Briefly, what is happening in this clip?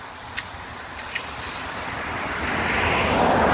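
A motor vehicle drawing closer.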